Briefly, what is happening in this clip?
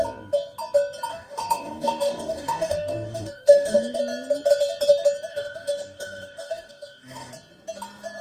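A bell on a calf's collar jangling over and over as the calves move, ringing at a few fixed pitches. Short low calf calls come in between.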